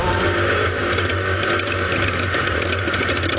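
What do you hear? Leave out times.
Class 10 off-road race car's engine, heard from the cockpit, running hard and revving up and dropping back again and again as the car drives the dirt course.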